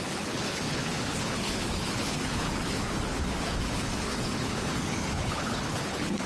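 A steady, even hiss of background noise with a few faint ticks.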